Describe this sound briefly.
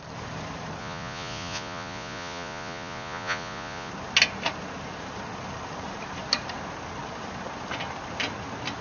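Irregular sharp metal clicks and clinks of a wheel nut wrench and steel wheel nuts as the nuts are loosened and spun off a car wheel.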